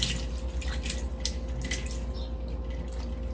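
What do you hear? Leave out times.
Water running from a tap and splashing irregularly into a sink as long hair is rinsed under it, washing out a hair mask.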